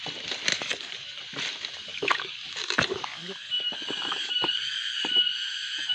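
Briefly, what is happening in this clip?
Footsteps knocking and scuffing along a forest trail.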